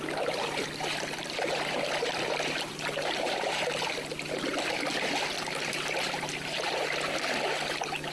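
Water splashing and churning as a flat wooden board paddle digs into shallow lake water beside a small tarp-skinned bullboat, coming in irregular swells stroke after stroke.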